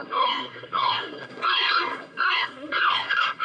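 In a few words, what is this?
birds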